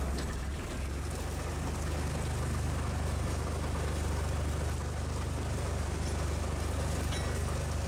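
Fishing boat's engine running steadily, a low drone.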